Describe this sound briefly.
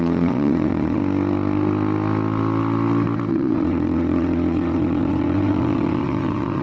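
Royal Enfield Hunter 350's single-cylinder engine running through an aftermarket megaphone exhaust while riding on the road.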